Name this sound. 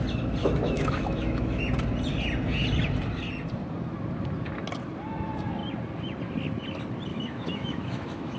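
bird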